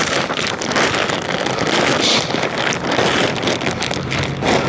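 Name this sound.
rustling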